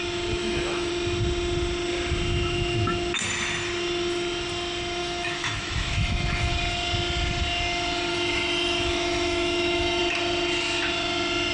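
Hydraulic busbar-processing machine running with a steady hum. A sharp metallic clack comes about three seconds in, and there are duller clunks of metal being handled a few seconds later.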